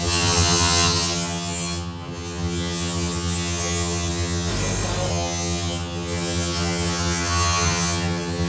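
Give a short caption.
Steel plate armor rubbing and scraping as the wearer bends the arms and legs, its overlapping lames sliding over one another, over a steady low mechanical hum. The sound breaks off briefly several times.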